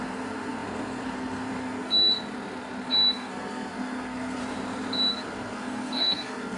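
Induction heater of a home-built automated cooking machine beeping: five short high beeps about a second apart, starting about two seconds in, over a steady hum. The beeping comes from the controller switching the heater off and on to make sure it is on, because it cannot yet read the heater's status reliably.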